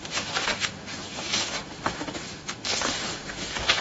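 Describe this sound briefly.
Soft rustling of tea-dyed paper pages being turned one after another in a wire-bound handmade journal, a string of quiet paper flutters and brushes.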